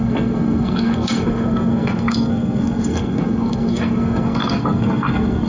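A person chewing a mouthful of cooked yellow beans, heard as faint, irregular wet mouth clicks.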